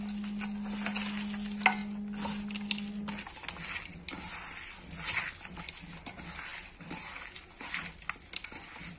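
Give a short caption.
A hand mixing dried meat with chopped onion, green chillies, tomato and spices in a steel bowl: wet squelching and crackling with occasional knocks against the bowl.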